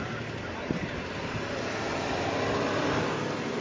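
Steady engine noise of an idling vehicle, without change.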